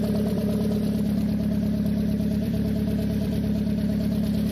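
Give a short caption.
Mitsubishi 4G93 1.8-litre GDI four-cylinder petrol engine idling steadily, heard close up in the engine bay.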